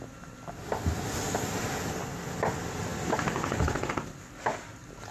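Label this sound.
dog claws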